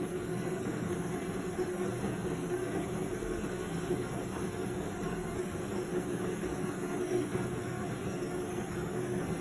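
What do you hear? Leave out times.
Heidelberg folding machine running steadily.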